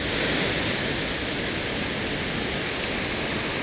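Steady rush of river current running over a shallow riffle.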